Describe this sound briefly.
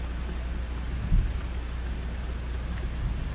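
Steady rain falling during a thunderstorm.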